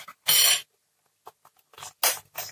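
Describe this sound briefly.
A spatula clinking and scraping against a pan of curry in short, separate strokes.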